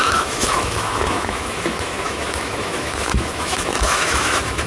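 Steady rain heard through a house window: an even hiss with scattered ticks and taps of drops, and two dull thumps about three and four seconds in.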